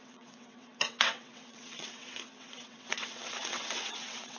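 Scissors snipping through a plastic poly mailer, two sharp snips about a second in, followed by the crinkle and rustle of plastic packaging as a plastic-bagged item is pulled out of the mailer.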